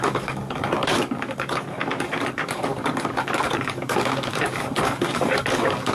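Hard plastic toy parts clicking and rattling as hands work a small plastic dinosaur figure loose from its mounting base, with a louder knock about a second in and another near the end.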